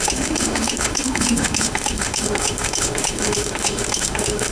bonifazius, bürknerstr. - wecker / alarm clock ensemble
06.02.2009 11:30 ensemble aus ca. 10 weckern, kleiner junge spielt, gäste im hintergrund / about 10 alarm clocks ticking, little boy plays the electric piano, guests in the background